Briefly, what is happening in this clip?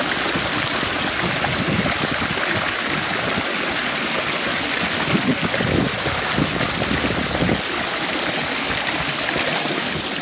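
Clear, shallow brook running over and between stones: a steady rush of water with a few louder surges of splashing.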